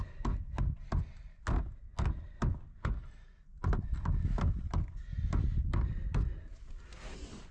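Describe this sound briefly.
Hammer tapping lead flashing down against the brickwork.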